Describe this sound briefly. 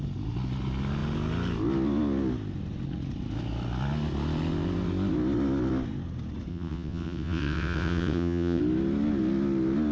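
Off-road dirt bike engine revving hard under the rider, its pitch climbing and falling back again and again as it is throttled and shifted through the gears on a dusty trail. Heard close up from a camera on the bike, with a steady rush of wind and tyre noise underneath.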